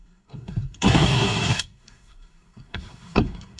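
Cordless drill driving a 7mm socket on an extension, running in two short bursts to back out the A-pillar grab handle bolts. The motor whine drops in pitch as the second burst winds down, and a few small clicks come between the bursts.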